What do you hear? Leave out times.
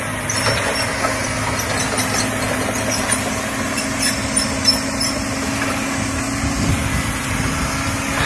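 Komatsu hydraulic excavator's diesel engine running steadily under digging load.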